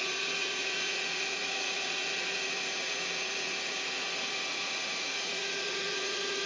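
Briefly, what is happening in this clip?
Handheld electric air pump running steadily, pumping air into an inflatable camping mattress through its valve, a steady whine.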